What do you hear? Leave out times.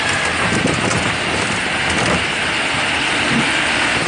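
Road noise heard from inside a moving vehicle on a wet, rough road: a steady rumble of engine and tyres, with several sharp thumps as it hits bumps.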